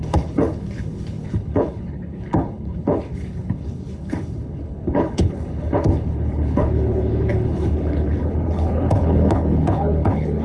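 A large knife chopping and cutting through a whole tuna on a cutting block: a dozen or more sharp knocks at uneven intervals as the blade strikes through the fish and hits the board, over a steady low hum.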